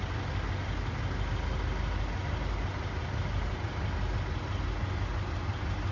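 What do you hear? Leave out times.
Ford Model A's four-cylinder engine idling, a steady low rumble heard from inside the car.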